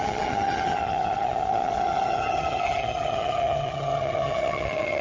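Electric train running along the platform, its traction motors giving a steady whine that falls slowly in pitch.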